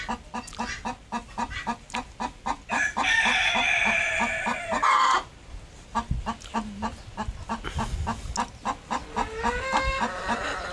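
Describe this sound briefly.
A desi hen clucking steadily and softly.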